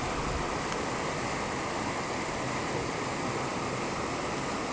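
Steady rush of a brook's water pouring over granite ledges in a small waterfall.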